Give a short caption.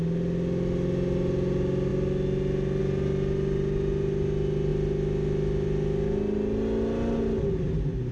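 Audi R8's V10 engine running at a standstill, its pitch drifting slowly down and back up several times rather than holding a steady idle, with a few brief breaks.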